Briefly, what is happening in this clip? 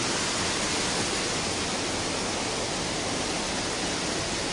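Rushing water of a forest stream and waterfall.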